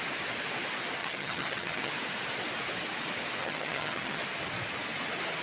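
Tall waterfall's steady, even rush of falling water.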